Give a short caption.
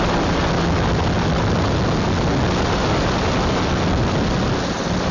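Onboard sound of a radio-controlled Extra 330L model aerobatic plane in flight: its motor and propeller run loud under a heavy rush of wind on the onboard microphone.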